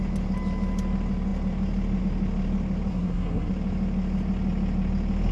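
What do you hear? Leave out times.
Flatbed truck's engine running steadily, heard from inside the cab while the truck reverses to a round bale.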